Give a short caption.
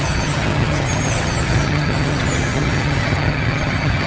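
Two Class 57 diesel locomotives' EMD two-stroke V12 engines running with a steady low rumble as they approach slowly. Birds chirp throughout.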